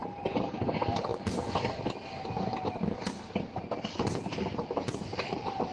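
Fireworks display: a dense, continuous crackle of small pops from fountain and crackling aerial shells, with a sharper bang about once a second.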